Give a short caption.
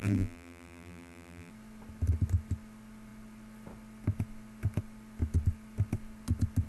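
Typing on a computer keyboard: fast runs of keystroke clicks broken by brief pauses, over a steady low hum.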